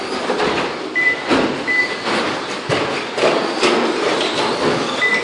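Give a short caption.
Short course RC trucks racing on an indoor carpet track: a dense whirring rush of motors and tyres, broken by frequent sharp knocks and clatters. Four short high beeps sound over it at intervals.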